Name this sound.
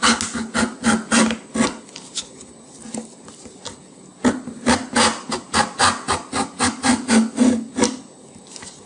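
vegetable peeler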